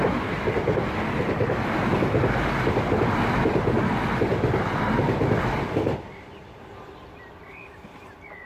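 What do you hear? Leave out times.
Two coupled Class 379 electric multiple units passing over a level crossing at speed.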